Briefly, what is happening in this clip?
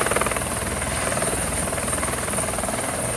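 Helicopter running close by, its rotor blades chopping fast over a steady high whine.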